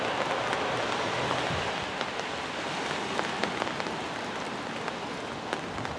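Steady rain falling, an even hiss with many scattered sharp ticks of individual drops striking.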